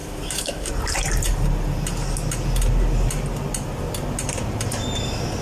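Metal spoon stirring chicken and vegetables in water in a non-stick pot: liquid sloshing, with a scatter of light clicks where the spoon knocks against the pot.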